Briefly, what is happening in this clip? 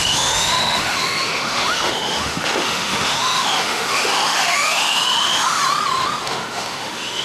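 Several 1/10-scale 2WD short course RC trucks racing, their electric motors whining and rising and falling in pitch as they accelerate and brake, several at once.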